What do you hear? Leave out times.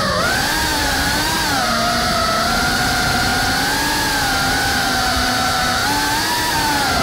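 An FPV quadcopter's brushless motors and propellers whining loudly.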